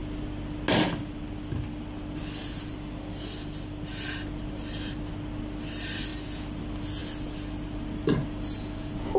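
Handling noises from a knife sharpener: a sharp click about a second in as a knife blade is set down on the sharpener's plastic base, soft rubbing of hands on the parts, and a second, smaller click near the end.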